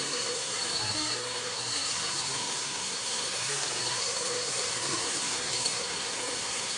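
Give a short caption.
Upright bagless vacuum cleaner running steadily on carpet: a continuous whooshing roar with a steady whine on top and a low hum that shifts in pitch now and then.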